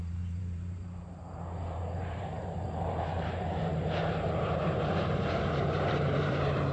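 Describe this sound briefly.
Crop-duster airplane making a low pass, its propeller engine droning louder as it approaches.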